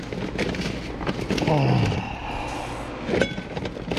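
Dry rice being scooped from a plastic bag into a rice cooker's nonstick inner pot. The grains rattle against the pot and the bag rustles, in irregular clatters.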